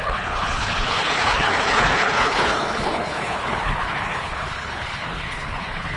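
Airbus A320-214 with CFM56-5B engines at approach power on short final. Its broad rushing jet noise swells to a peak one and a half to two and a half seconds in, then eases off, over a steady low rumble.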